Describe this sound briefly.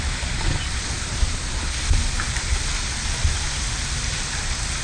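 Steady outdoor ambience.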